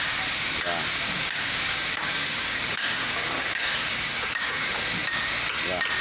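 Hacksaw blade sawing metal at a concrete pump's S-valve, a click about every three-quarters of a second over a steady hiss.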